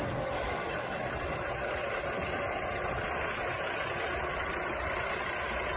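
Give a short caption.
Cummins ISX diesel engine of a 2005 International 9200i truck tractor running as the truck moves slowly.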